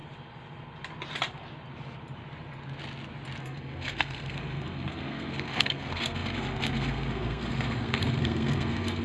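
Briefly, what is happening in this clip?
A plastic courier mailer being torn and crinkled open by hand, with scattered sharp crackles and rips.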